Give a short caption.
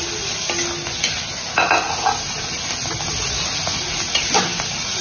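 Shredded banana stem sizzling in oil in a pan as it is stir-fried. A spatula scrapes and taps against the pan now and then.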